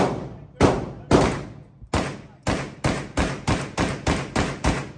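A string of about a dozen 9mm carbine shots from a Hi-Point 995. The first shots come about a second apart, then the pace quickens to roughly three shots a second in the second half, each shot trailing off in a short echo.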